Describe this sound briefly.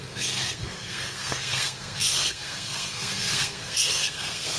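Southern Railway rebuilt Bulleid West Country class steam locomotive No. 34028 moving slowly, with irregular short exhaust beats and hissing steam.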